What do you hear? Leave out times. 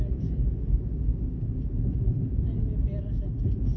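Car cabin road noise.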